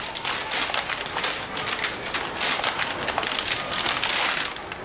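Gift wrapping crinkling and crackling as it is pulled open by hand, settling down near the end.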